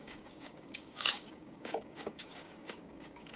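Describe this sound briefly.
Metal fork clinking and scraping against a ceramic bowl while noodles are eaten, in many short irregular clicks.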